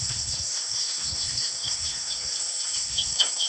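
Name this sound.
insects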